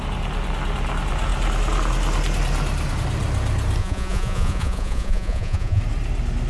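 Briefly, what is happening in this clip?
Subaru BRAT pickup's flat-four engine running at low revs as it drives slowly past and away, its low rumble growing louder as it passes.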